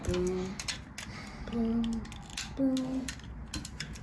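Small clicks and snaps of hard plastic toy parts being folded and pegged together on a Tobot transforming robot. A child makes three short hums among the clicks.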